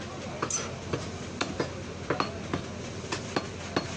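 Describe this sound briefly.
Meat cleaver chopping beef on a wooden chopping block.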